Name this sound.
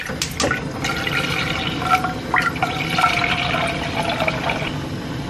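pouring water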